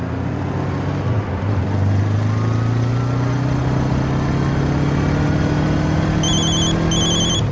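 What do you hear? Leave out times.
Street traffic with a motorcycle engine approaching.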